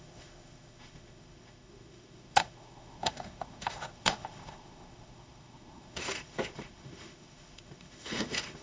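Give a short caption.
Drill press cutting a countersink into steel plate with a four-flute countersink bit.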